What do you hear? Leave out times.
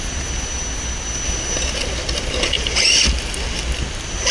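Scale RC crawler truck's small electric motor and gears whirring in short bursts as it creeps over rock.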